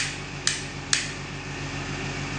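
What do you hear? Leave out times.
Plastic modular rocker switches being snapped on and off by hand: about twenty sharp clicks in quick clusters.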